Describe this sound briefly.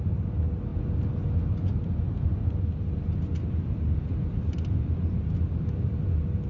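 Cabin noise inside an Airbus A320ceo on final approach with flaps extended: a loud, steady low roar of airflow and engines, with a faint steady hum above it.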